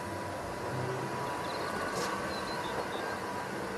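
Diesel engine of a MAN concrete mixer truck running steadily, with street noise around it.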